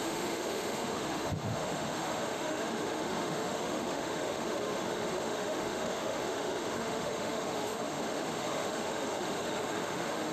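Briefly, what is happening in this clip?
Handheld hair dryer blowing steadily at close range while hair is dried over a round brush, with a few brief low thumps along the way.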